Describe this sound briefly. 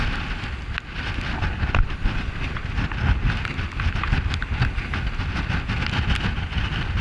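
Water and wind rushing past a trimaran sailing at speed.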